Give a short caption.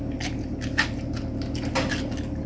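Ice cubes in a plastic cup crackling and clicking irregularly as coffee mixed with milk is poured over them, with a steady low hum underneath.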